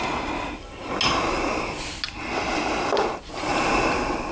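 Plane blade held in a Tormek SE-77 camber jig rasping against the turning wet grindstone in short hissing passes, about one a second, with a small click as several of them begin.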